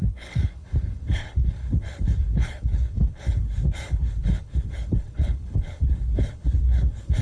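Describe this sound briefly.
Soundtrack pulse.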